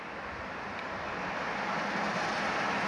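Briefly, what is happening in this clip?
GNER HST (InterCity 125) diesel train approaching and passing at speed.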